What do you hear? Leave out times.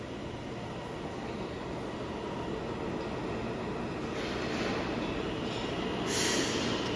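Alstom R160A subway train pulling into an underground station.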